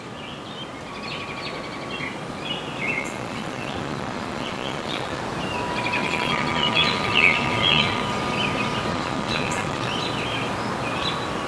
Soundscapes > Nature
Birds with Quiet Wind & Windchimes
"Field Recording" from my condo's deck featuring various chirping birds. My windchimes are also heard but they are more subdued from blowing in light winds. Edited in AVS Audio software.